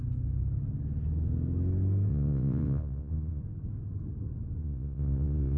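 Porsche 718 sports car's engine heard from inside the cabin while accelerating: the revs climb, drop abruptly about three seconds in, then the engine pulls loudly again about five seconds in, over road and tyre noise.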